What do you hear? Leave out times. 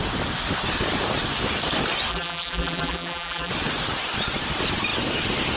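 Floodwater rushing down a street in a fast torrent: a steady, even rush of water noise.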